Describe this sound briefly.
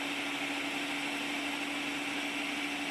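Countertop blender running on its high setting, blending a liquid ginger-shot mix with a steady hum.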